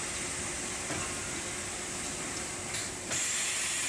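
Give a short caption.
Automatic car radiator assembly machine running on a factory floor: a steady mechanical hum and hiss with scattered clicks and knocks.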